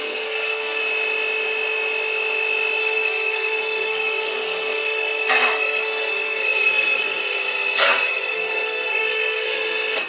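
Powered car lift's electric motor running with a steady whine as it raises the car, stopping abruptly near the end. Two brief clacks sound along the way, the first about halfway through and the second a couple of seconds later.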